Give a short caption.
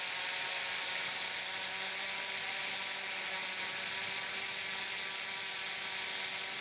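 Blimp's propeller motors whining close to the onboard camera, their pitch sliding down and back up several times as the motor speed changes.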